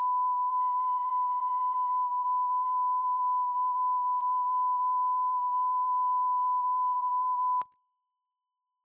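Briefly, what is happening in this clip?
Broadcast line-up tone: a steady, single-pitch reference test tone that plays with colour bars at the head of a broadcast tape to set audio levels.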